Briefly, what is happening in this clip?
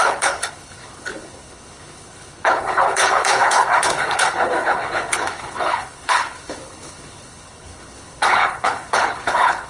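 A spatula scraping and tapping against a metal baking pan as tomato sauce is spread over its bottom, in three spells of scraping with sharp knocks among them.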